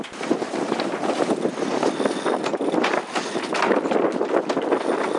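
Wind and water noise aboard a sailing yacht under way: a steady rushing with a rough, crackling edge.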